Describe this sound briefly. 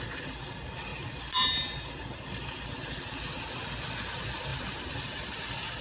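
Broccoli florets blanching in a stainless steel pot of boiling water: a steady bubbling hiss with occasional sharp clinks.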